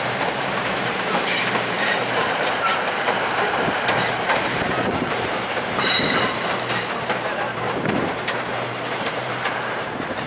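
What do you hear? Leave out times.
Three-car Union Pearson Express diesel multiple unit rolling over the station approach's tracks and switches, its wheels clacking over rail joints. Short high-pitched wheel squeals come several times.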